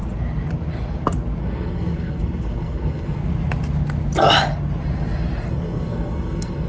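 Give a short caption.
A sun-dried clay ball being crushed and broken by hand on a tile floor.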